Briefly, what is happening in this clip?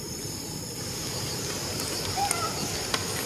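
Outdoor ambience of insects droning steadily at a high pitch over a low even hiss.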